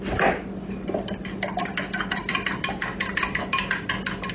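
Fork beating egg in a glass bowl, clinking against the glass in a quick, steady rhythm of about seven strikes a second. A single sharp knock comes about half a second in, before the beating starts.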